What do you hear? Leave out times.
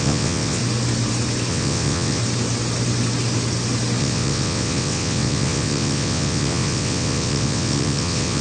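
Reef aquarium equipment running: a steady low hum with a wash of trickling, bubbling water from the tank's circulation.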